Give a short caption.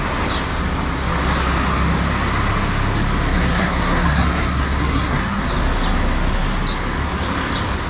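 Town street ambience.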